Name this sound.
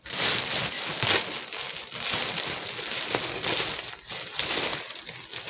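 sauna cover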